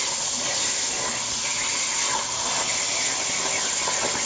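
CNC plasma cutter's torch cutting through steel plate: a steady, loud hiss with a high-pitched whine on top.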